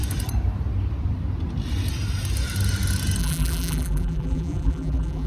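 Fishing reel working as a hooked fish is played: a fast mechanical ticking in spells of about two seconds with short pauses between.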